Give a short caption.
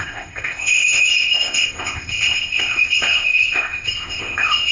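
Slovenský kopov puppies playing and scuffling, with a rapid run of short yips, clicks and scrapes. A high-pitched whine comes and goes over it, strongest in two stretches.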